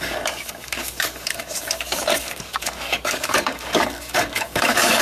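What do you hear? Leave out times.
Scattered clicks, taps and light knocks of metal and plastic parts handled inside an open desktop computer case, at the CPU socket's lever and load plate and the plastic heatsink shroud.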